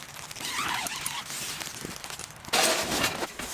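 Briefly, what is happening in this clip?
Hands-on work with camping gear in snow.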